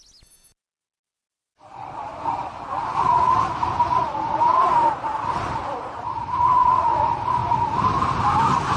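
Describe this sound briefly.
A chorus of howling canines, several long wavering howls overlapping.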